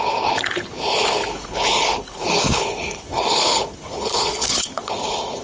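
A magnet-fishing rope being hauled in hand over hand, a rhythmic run of swishes as it is pulled up with a bike rim on the magnet. There is a knock about two and a half seconds in and a sharp click near the end.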